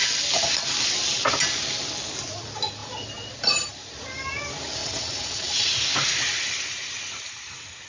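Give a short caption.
Chicken pieces sizzling as they fry in a steel wok, stirred with a metal spoon that clinks and scrapes against the pan.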